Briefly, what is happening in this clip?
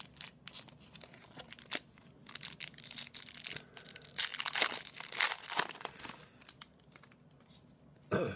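Light clicks and rustles of trading cards being handled.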